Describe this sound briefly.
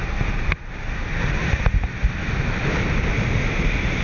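Wind buffeting the microphone and water rushing past the hull of a moving catamaran, a steady noise with two brief dips.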